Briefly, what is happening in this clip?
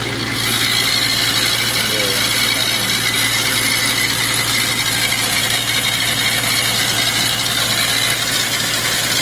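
Porsche 993 air-cooled flat-six engine running at idle, with a steady mechanical funny sound from the engine cooling fan and its belt drive, heard after a replacement alternator belt was fitted.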